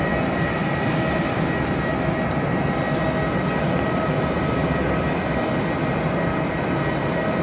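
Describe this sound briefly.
Jet engines of an Airbus A320-family airliner running steadily as it moves slowly along the runway before takeoff: an even rumble with a steady whine on top.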